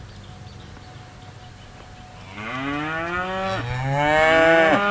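A cow mooing: after a quiet start, one long moo rises in pitch about two seconds in, breaks briefly, then runs on loudly, held at a steady pitch.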